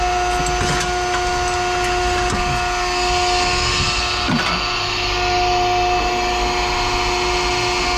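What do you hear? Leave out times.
Scrap metal being handled and sorted by hand: scattered knocks and clanks over a steady machine hum.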